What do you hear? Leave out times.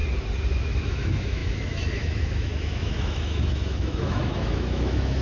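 Outdoor background noise: a steady low rumble with a faint hiss over it.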